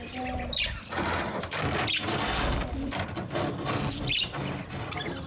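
A flock of budgerigars chirping and chattering, short high calls overlapping throughout, with a flurry of flapping wings about a second in.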